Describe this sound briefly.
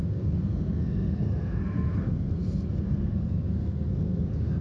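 Cabin noise of a Boeing 737-700 climbing after take-off: a loud, steady rumble of airflow and its CFM56-7B turbofan engines, heard from a window seat beside the wing.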